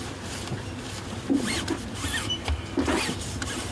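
Zoom ring of a Fujinon XF18-135mm zoom lens being turned by a cotton-gloved hand, with two short rubbing squeaks about a second and a half apart and a light click near the end.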